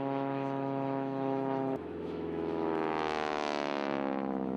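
Propeller aircraft engines droning steadily. About two seconds in, the sound cuts abruptly to a single propeller aerobatic plane flying past, its engine note sweeping down in pitch as it goes by.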